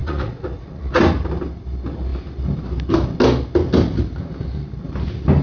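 Several separate knocks and scrapes from a stiff epoxy sheet being handled and pressed into place inside a metal battery case.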